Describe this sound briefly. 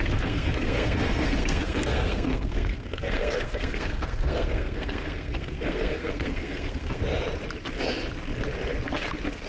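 Mountain bike rolling down bare rock slabs: tyres rumbling over the rock, with frequent knocks and rattles from the bike over bumps and ledges.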